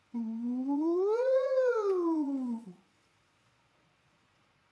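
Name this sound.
voice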